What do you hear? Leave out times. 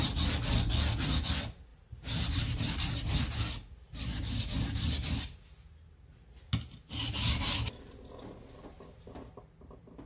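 Steel deba knife blade being stroked back and forth by hand on a whetstone.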